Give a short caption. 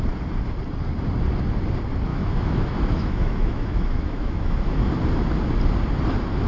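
Steady low wind noise on the microphone of a rider on an electric motorcycle at about 87 km/h, with road noise under it. There is no engine note, since the motorcycle's hub motor runs almost silently.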